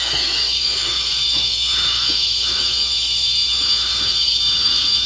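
Old PowerBright 600-watt power inverter running with a faint, steady high-pitched whine and a soft pulsing hum that repeats about every two-thirds of a second. The noise comes from a 15-year-old unit that is not putting out the proper voltage.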